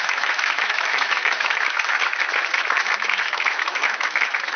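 An audience applauding, a dense, steady round of clapping.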